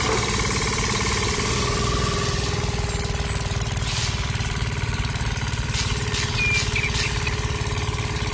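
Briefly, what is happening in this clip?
A small electric motor driving the roller of a miniature rice thresher, running with a steady whine over a dense rattle.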